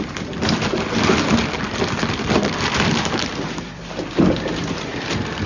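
Clear plastic bag wrapped around a model aircraft fuselage crinkling and rustling as it is handled, in irregular crackles.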